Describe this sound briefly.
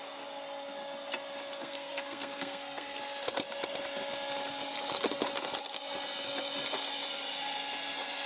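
Underwater audio from a crab trap.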